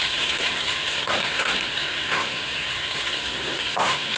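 Chopped garlic sizzling in hot oil in a metal kadai, with a metal ladle scraping and knocking against the pan in several short strokes as it is stirred.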